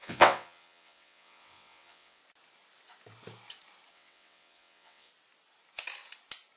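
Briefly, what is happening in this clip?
Handling noises at a craft table as a hot glue gun and a silk cord are used: a few sharp clicks and knocks.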